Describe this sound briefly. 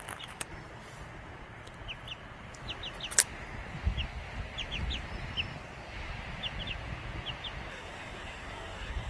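A group of young chickens peeping as they forage.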